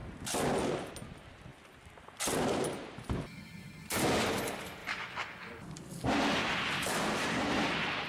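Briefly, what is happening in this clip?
Gunfire in combat.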